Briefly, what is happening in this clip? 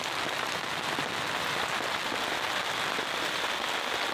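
Steady rain falling on a tarp shelter and the surrounding forest, a dense hiss dotted with many single drops tapping.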